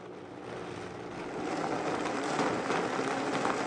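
High-speed blender running, pureeing soaked dried chilies into a smooth paste; it starts at the opening and grows louder over the first two seconds or so, then holds steady.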